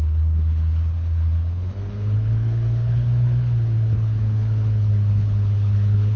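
Small motorboat's engine running slow, then opening up about one and a half seconds in, its pitch rising and then holding steady as the boat gets under way.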